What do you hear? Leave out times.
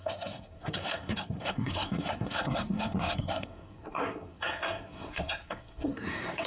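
Hands working on a Land Rover Discovery 3's front upper suspension arm and the plastic liner around it: irregular clicks, small knocks and rubbing.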